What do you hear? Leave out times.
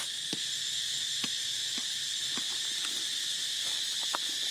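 A steady, high-pitched insect chorus drones on without a break.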